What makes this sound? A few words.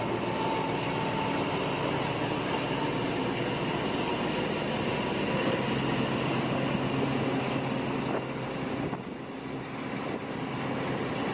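train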